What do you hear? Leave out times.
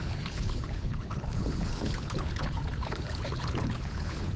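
Water lapping and splashing around a kayak on the ocean, with scattered small splashes and drips, over a low wind rumble on the microphone.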